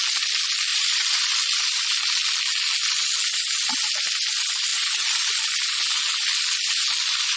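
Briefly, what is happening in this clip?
Sukkan keerai greens, small onions and garlic sizzling in oil in a nonstick pan as the leaves wilt, stirred with a wooden spatula: a steady hiss.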